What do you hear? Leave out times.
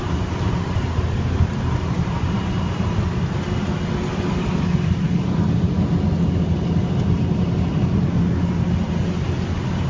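Mack AC six-cylinder diesel of a 2006 Mack Vision CXN613 truck, running steadily as a low drone heard from inside the cab while driving, with road and wind noise.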